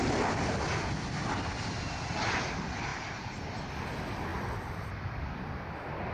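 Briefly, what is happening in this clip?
Jet engine noise of a Boeing 737-800 airliner landing.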